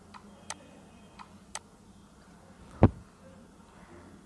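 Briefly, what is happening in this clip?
Computer mouse clicking, a dozen or so sharp, irregular clicks, some in quick pairs.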